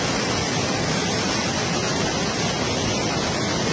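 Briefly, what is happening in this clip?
Loud, steady rush of floodwater: an even noise with no breaks.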